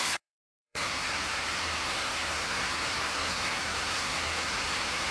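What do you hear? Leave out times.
Aerosol can making line machinery running in a factory hall.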